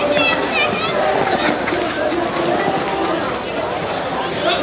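Indistinct voices of spectators and a steady hum of outdoor crowd noise, with no clear words.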